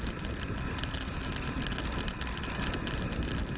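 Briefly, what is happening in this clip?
Wind rush buffeting a handlebar-mounted camera on a road bike descending at speed, with road and tyre rumble carried through the bars. A faint steady whistle runs through it.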